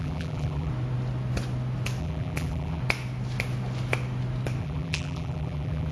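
A run of sharp, short clicks, about two a second, starting about one and a half seconds in and stopping about a second before the end, over a low steady hum.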